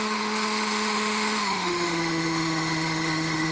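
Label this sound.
mixer grinder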